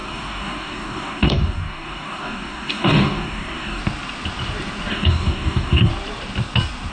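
About six sharp knocks and clacks from a mechanic handling the car, the loudest about a second in, over a low steady hum.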